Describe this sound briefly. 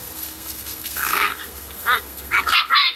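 Beagle puppies play-fighting, giving short high-pitched yips, barks and growls in scattered bursts.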